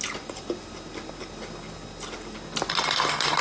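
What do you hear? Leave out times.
Close-miked chewing with soft mouth clicks, quiet.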